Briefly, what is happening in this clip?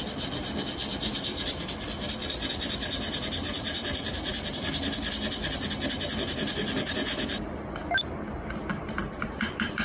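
A wet whetstone rubbed back and forth in quick strokes over a ceramic plate, grinding at sabi urushi lacquer putty along the kintsugi repair lines; the putty has set too hard.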